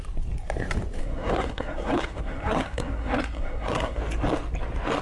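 A mouthful of crushed ice being crunched between the teeth, one sharp crunch about every half second or so in a steady chewing rhythm.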